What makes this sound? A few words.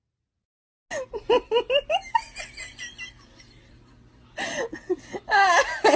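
laughter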